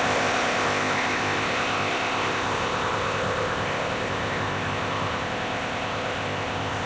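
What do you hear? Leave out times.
DF200-7000 diesel-electric locomotive idling at a standstill: a steady low engine hum.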